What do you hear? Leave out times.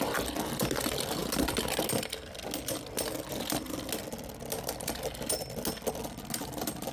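Beyblade Burst spinning tops (Mirage Fafnir and Brave Valkyrie) in a plastic stadium. After a few light clicks and a sharp knock.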